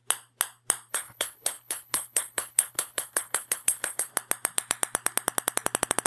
Soundscapes > Indoors
A general/plastic ping pong ball bounces on a concrete floor. Microphone held in hand chases the bouncing ball. Sound edited to remove the noise, meta tags etc. On each bounce, the repetition time reduces, i.e. ball gradually hits the floor faster and faster, and it ultimately comes into silence.